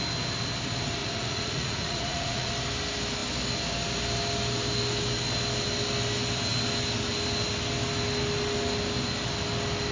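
Steady mechanical hum and whir of running machinery or fans, with a low drone and a faint high-pitched whine.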